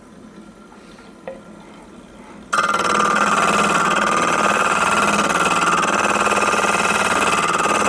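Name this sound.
disc sander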